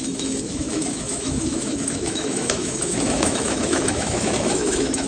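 Domestic pigeons cooing, low murmuring calls repeated throughout, with scattered light clicks over them.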